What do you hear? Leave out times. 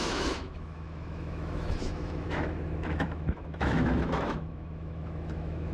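Delivery truck's engine idling with a steady low hum.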